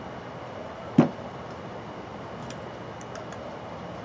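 A single sharp, hollow knock about a second in as a PVC pipe is set down upright on a wooden tabletop, followed by a few faint light clicks.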